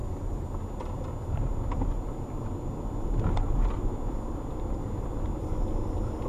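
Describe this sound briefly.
Car interior road noise: engine and tyres give a steady low rumble as the car drives along, with a few brief clicks.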